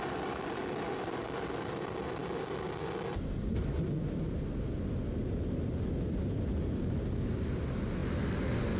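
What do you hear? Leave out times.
Loud, steady rocket-engine noise from the Angara 1.2's RD-191 first-stage engine at liftoff, cut between different recordings.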